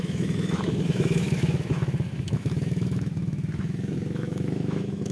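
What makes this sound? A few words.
motorcycle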